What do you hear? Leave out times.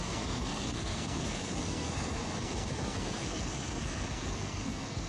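Heavy tractor unit's diesel engine running under load as it pulls a loaded gravel dump semi-trailer over loose ground, a loud, steady noise.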